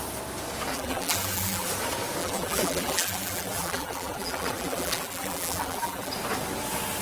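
Advantage Machinery ATS-43 automatic book sewing machine running: a steady mechanical hum with irregular sharp clicks and knocks.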